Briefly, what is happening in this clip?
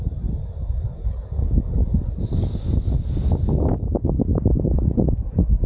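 Wind buffeting the microphone.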